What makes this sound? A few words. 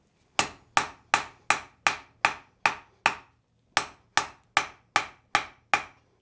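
hammer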